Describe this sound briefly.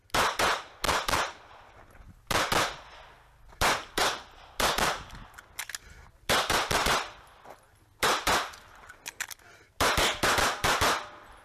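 Handgun fired rapidly during a practical pistol stage: sharp shots, mostly in quick pairs and strings of two to four, with short pauses between groups while the shooter moves to new targets.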